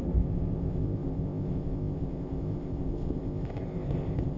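Steady low road and engine rumble heard inside a car's cabin while driving at about 60 km/h, with a few faint clicks near the end.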